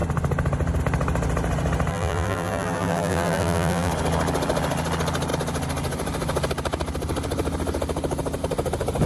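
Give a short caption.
Small two-bladed helicopter coming in low and hovering over a helipad, its rotor chopping in a fast, steady rhythm over the engine's hum.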